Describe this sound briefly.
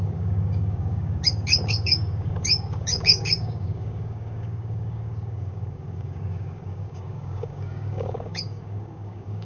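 Caged lovebirds giving sharp, high-pitched chirps in quick clusters.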